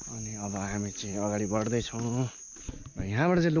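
Insects droning steadily at a high pitch, growing fainter about three seconds in.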